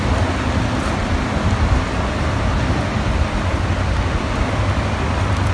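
Steady, even hiss of background noise with a low hum underneath, unchanging throughout, with no distinct events.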